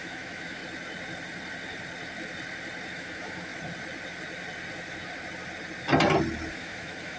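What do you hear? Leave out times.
JCB 3CX backhoe loader's diesel engine running steadily while the rear backhoe arm is swung out and back on its hydraulics.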